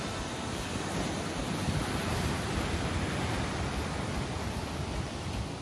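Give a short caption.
Ocean surf.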